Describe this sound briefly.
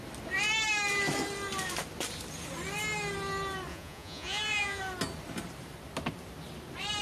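A domestic cat meowing over and over.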